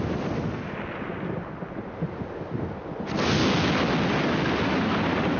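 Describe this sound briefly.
Storm at sea: a dense roar of rough water and rumble.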